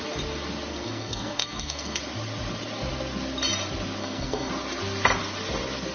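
Sliced string beans and oyster mushrooms sizzling as they stir-fry in a wok. A wooden spatula scrapes and knocks against the pan a few times, and beaten egg is poured into the hot pan partway through.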